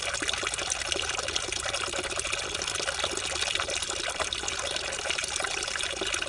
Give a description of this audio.
A very small spring located into the beautiful forest called Meerdaalbos.